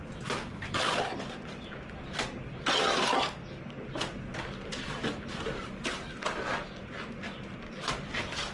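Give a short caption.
Hand-tool work on cement and masonry.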